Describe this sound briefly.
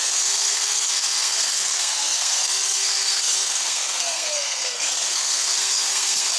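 Skil miter saw running and cutting palochina pine blocks: a loud, steady motor and blade noise whose pitch dips briefly several times as the blade is loaded.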